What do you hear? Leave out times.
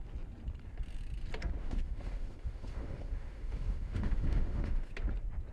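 Mountain bike riding over dirt singletrack, heard from a chest-mounted camera: a steady low rumble of tyres on dirt and wind on the microphone, with scattered clicks and rattles from the bike.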